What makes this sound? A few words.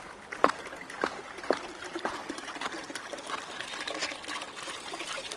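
footsteps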